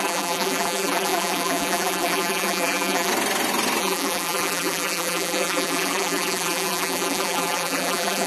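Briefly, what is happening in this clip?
A 2012 Mitsubishi Pajero Sport Dakar's diesel engine idling with a steady rough clatter, the noise it makes before it reaches working temperature.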